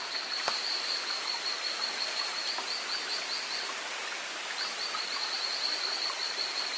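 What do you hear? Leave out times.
Tropical forest ambience.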